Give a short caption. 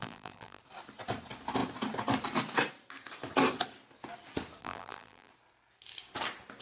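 Cardboard shipping box being cut along its tape and torn open by hand: scraping, tearing and rustling of cardboard and packing tape in irregular bursts.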